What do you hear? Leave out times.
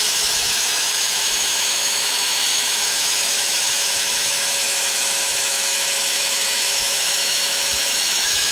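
VEVOR MD40 1100 W magnetic drill motor running steadily as a 10 mm twist drill bores through a metal plate about 5 mm thick.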